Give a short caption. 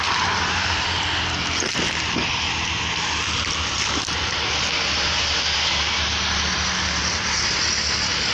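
Steady rumble and hiss of a moving vehicle.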